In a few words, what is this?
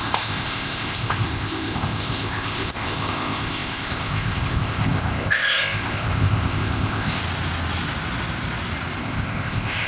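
traffic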